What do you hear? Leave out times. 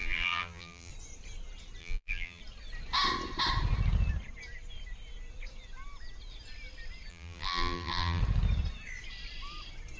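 Birds calling.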